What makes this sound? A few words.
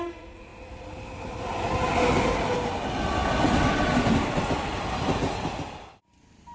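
train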